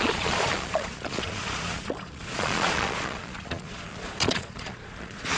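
Water splashing and lapping around a landing net and float tube, with scattered small splashes and one sharp knock about three-quarters of the way through.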